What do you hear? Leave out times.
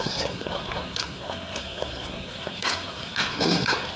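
Close-miked eating sounds: slurping spicy instant noodles and chewing, with crisp crunching bites of raw cucumber among many irregular wet clicks and smacks.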